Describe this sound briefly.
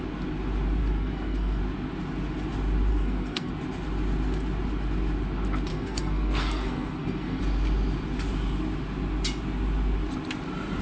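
Steady low rumble of engine-room machinery, a hum of several steady tones with a pulsing deep low end. A few faint clicks and scrapes come from a spin-on fuel filter canister being handled and threaded onto its filter head.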